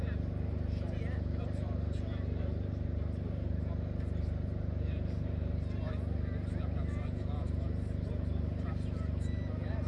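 Steady low urban rumble of vehicles and railway, with indistinct voices of people around.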